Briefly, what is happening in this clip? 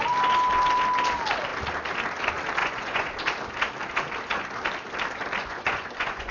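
Audience applauding, a dense patter of many hands clapping.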